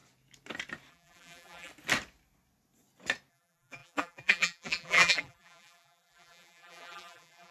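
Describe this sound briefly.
Wooden toy train track pieces being handled on carpet: irregular clicks and knocks of wood.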